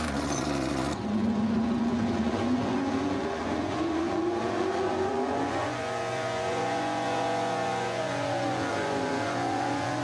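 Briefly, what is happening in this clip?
Pickup truck engine running hard under load while pulling a weight-transfer sled, its revs climbing and sagging.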